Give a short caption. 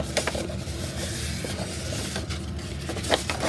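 A sheet of paper rustling and being creased as it is folded in half, with small scattered crackles as fingers press the fold flat.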